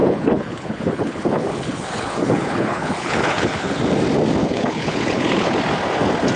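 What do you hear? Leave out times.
Boeing 737-800's CFM56 jet engines at takeoff power, heard from behind as the jet rolls and climbs away: a loud, rough, crackling rumble.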